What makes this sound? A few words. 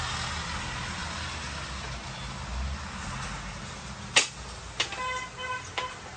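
traffic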